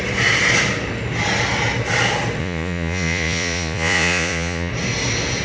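A man's heavy breathing through the nose, a breath roughly every second, as he holds flexed poses. A steady low hum runs underneath.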